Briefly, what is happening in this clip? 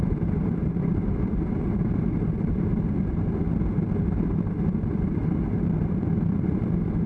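Jet airliner cabin noise while taxiing: a steady low rumble of the engines at taxi power and the rolling aircraft, heard from inside the cabin.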